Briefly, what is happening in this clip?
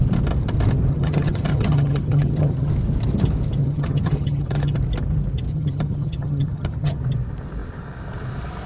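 Vehicle driving on a loose gravel and cinder track, heard from inside the cabin: a steady engine and tyre rumble with many small clicks and ticks from stones and interior rattles.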